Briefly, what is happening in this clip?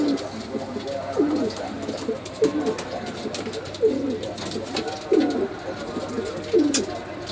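Domestic pigeons cooing in a loft: many short, low coos, thickest in the first two-thirds, with several brief noisy rustles in between.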